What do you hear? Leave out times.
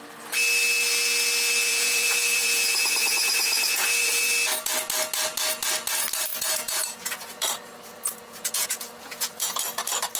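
Power hammer forge-welding a white-hot joint in heavy flat steel bar.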